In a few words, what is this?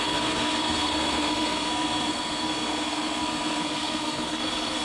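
welding arc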